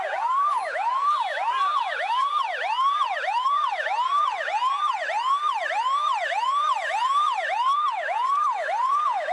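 Ambulance siren in a fast yelp, its pitch sweeping up and down about twice a second.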